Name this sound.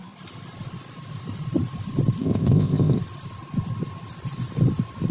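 insect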